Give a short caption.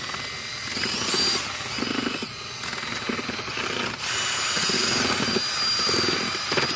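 Cordless drill spinning a paddle mixer through thin-set mortar in a plastic bucket. The motor starts at once and runs steadily, its whine wavering slightly in pitch as the load changes.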